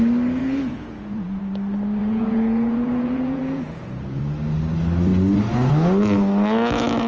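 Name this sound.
car engine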